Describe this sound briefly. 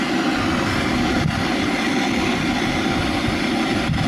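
Gas blowtorch flame running with a steady roar, its tone sweeping down and back up several times as the torch moves. A few short low thumps of wind on the microphone.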